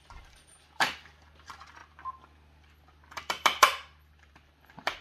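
Scissors snipping through the packaging ties that hold toy parts in a cardboard box, with sharp clicks and the rustle of plastic. One snip comes about a second in, a quick cluster of snips past the middle, and another near the end.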